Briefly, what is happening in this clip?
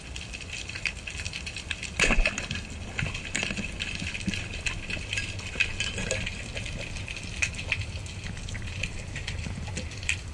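Underwater ambience, a steady crackle of many small clicks.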